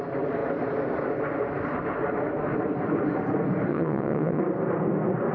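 Jet engines of a formation of F/A-18 Hornet fighters flying past, a steady, even rushing noise with no rise or fall.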